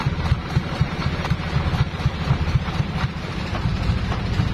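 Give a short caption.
Sawmill engine running at idle, not cutting, with a steady low drone and a dense rattle of clattering knocks.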